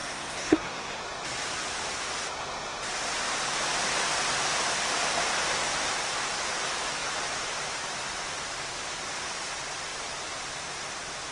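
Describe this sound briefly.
Steady background hiss that swells and eases a little.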